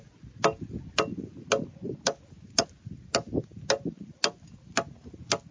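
Machete chopping wood on a wooden block in a steady rhythm, a sharp chop about every half second.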